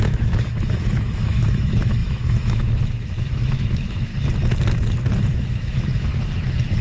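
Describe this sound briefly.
Mountain bike being ridden along a rough trail, heard from a camera carried on the rider: a steady low rumble of wind and rolling on the microphone, with scattered knocks and rattles from the bike.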